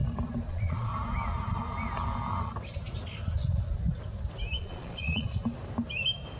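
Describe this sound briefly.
Small birds chirping and calling in repeated short notes throughout, over a low rumble.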